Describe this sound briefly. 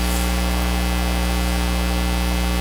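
Steady low electrical mains hum with a stack of evenly spaced overtones, unchanging in level.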